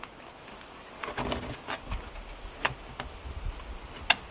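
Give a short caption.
Hand tools working wood.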